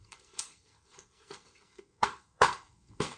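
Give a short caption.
Steel cuirass plates and their buckles clinking and knocking as the armour is worn and adjusted: a run of sharp clacks.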